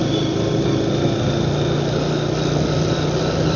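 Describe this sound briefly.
Yamaha motorcycle engine running as the bike rides along.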